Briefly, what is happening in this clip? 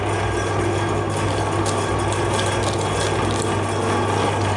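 Electric meat grinder running with a steady motor hum as its auger grinds a frozen ice cream bar.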